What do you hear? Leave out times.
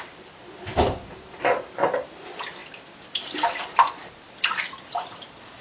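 Water splashing in a bathroom sink, with a run of irregular clacks and knocks, as a safety razor is rinsed between shaving passes.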